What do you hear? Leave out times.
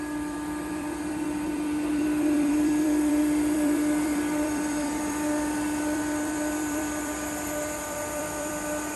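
HWH EC7 10 hp rotary screw air compressor running with a steady hum and whine at zero pressure while it counts down through its stopping sequence.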